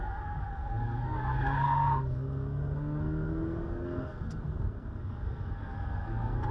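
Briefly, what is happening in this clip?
Toyota 86's flat-four engine running hard under cornering, heard from inside the cabin, its pitch rising and falling.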